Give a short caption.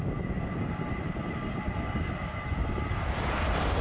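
Boeing 737-800's CFM56-7B turbofan engines on takeoff. First a steady engine whine.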